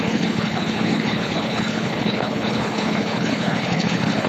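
Steady low hum of an engine running at idle, with two sharp clicks, one about two seconds in and one near the end.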